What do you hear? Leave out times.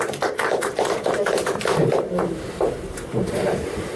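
A small group of people applauding.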